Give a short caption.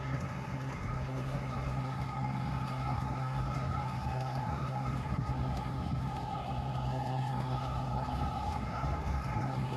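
Tractor diesel engine running as it drives a rotavator through the soil, with a steady high whine over the engine.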